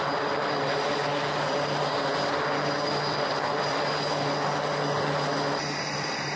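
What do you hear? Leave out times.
Jet engine noise on an aircraft carrier flight deck during flight operations: a steady running sound with a high whine over a low hum.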